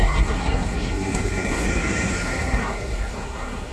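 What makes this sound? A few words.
car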